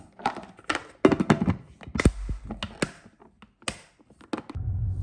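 Clicks and knocks of a glass food-storage container as its plastic lid is fitted, pressed down and latched. Near the end these give way to the steady low rumble of a car cabin.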